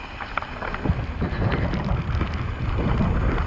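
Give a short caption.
Wind buffeting the action camera's microphone during a fast mountain-bike descent, with tyres rolling over wet gravel and mud and the bike rattling over the rough trail.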